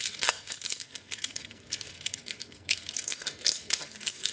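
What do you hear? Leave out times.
Protective plastic seal being peeled and crinkled off a Canon ink cartridge.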